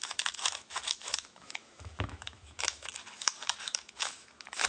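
Scissors snipping through the foil top of a trading-card booster pack, a quick run of sharp snips and crackles, then the foil wrapper crinkling as it is pulled open by hand.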